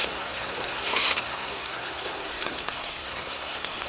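Small wood fire crackling steadily in a folding metal camp stove as sticks are fed into it, with a brief rustle about a second in.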